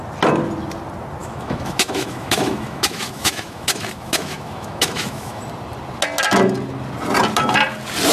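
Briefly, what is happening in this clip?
A shovel blade chopping down into a paper bag of Quikrete concrete mix lying in a wheelbarrow: a series of sharp, irregular strikes that slit the bag open.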